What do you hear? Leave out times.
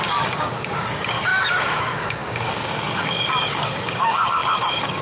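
Geese honking in scattered bursts of several calls at a time.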